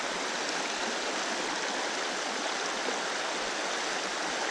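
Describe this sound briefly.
Creek water flowing: a steady, continuous rush of running water.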